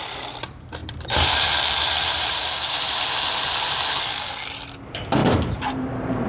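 Cordless electric ratchet spinning out the bolts that hold the spider on a clutch: a short run of its motor, a brief pause, then a longer steady run of about three seconds.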